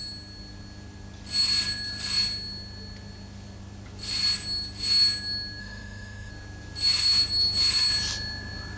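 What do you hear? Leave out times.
Desk telephone ringing in a double-ring pattern.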